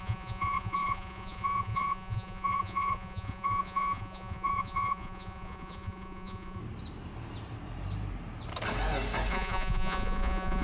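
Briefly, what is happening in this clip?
Clicks and a dashboard chime beeping in five short pairs.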